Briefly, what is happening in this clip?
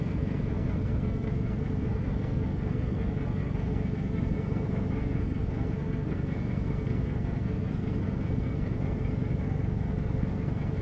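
Kia Rondo's exhaust idling steadily, heard close to the tailpipe: an even low engine hum that does not rise or fall.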